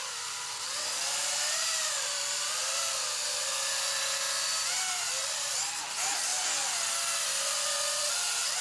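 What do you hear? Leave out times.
Small electric motors and propellers of a toy remote-control quadcopter whining steadily in flight. The pitch wavers up and down as the throttle changes while it manoeuvres.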